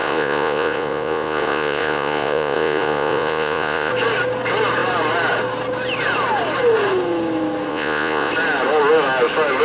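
Galaxy CB radio's receiver audio: a busy channel of garbled, overlapping distant stations under static, with a steady whistle. About five and a half seconds in, a heterodyne whistle slides down in pitch.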